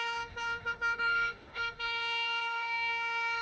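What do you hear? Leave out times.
Government bus horn honking.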